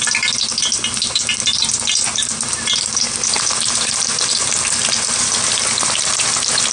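Chicken pieces deep-frying in hot oil: a dense crackling, popping sizzle that settles into a steadier hiss near the end.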